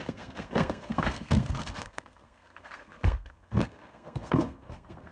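A heavy boxed firework cake being handled: cardboard rustling and knocks, then three dull, heavy thumps about half a second apart.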